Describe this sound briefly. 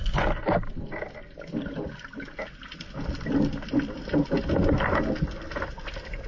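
Underwater sound on a spearfishing dive: a steady wash of water with many small clicks and crackles.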